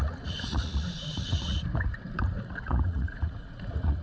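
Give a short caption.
Scuba diver breathing through an open-circuit regulator underwater.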